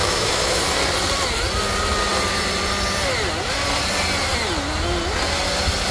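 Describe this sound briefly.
Husqvarna Power Axe 350i battery chainsaw cutting through a thick log, its electric motor whining under load with the pitch wavering as the bar is worked through the wood.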